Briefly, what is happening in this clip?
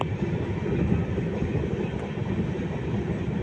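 A freight train passing close by on the adjacent track, heard from a moving train.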